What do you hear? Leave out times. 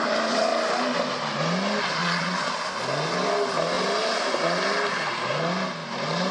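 Two LS1 V8 Camaros doing donuts.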